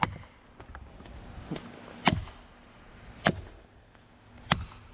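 Felling wedge being driven into the back cut of a tree with repeated hard blows, to tip the trunk over: four sharp strikes, the last three about a second apart, with a lighter knock between the first two.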